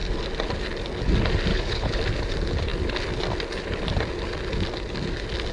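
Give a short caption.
Wind buffeting the microphone of a moving bicycle, surging in low gusts, over a steady rush of tyres rolling on a fine gravel path.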